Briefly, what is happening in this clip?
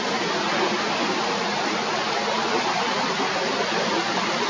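Steady, even rushing hiss with no distinct events.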